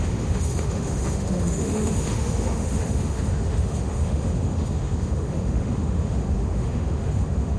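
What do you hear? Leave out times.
Outdoor ambience: a steady low rumble with faint insects chirping high and thin throughout.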